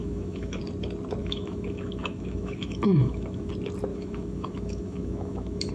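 A person chewing a mouthful of chicken and rice, faint, with small scattered clicks. About two and a half seconds in, a short falling hum from her voice.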